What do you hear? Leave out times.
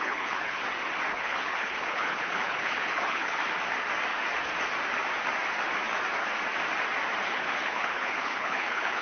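Audience applauding.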